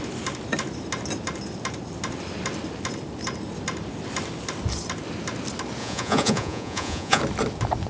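Soft, irregular clicks and crackles of thread seal (PTFE) tape being pulled off its roll and wrapped around the threaded end of a copper pipe fitting, with a denser, louder run of clicks near the end.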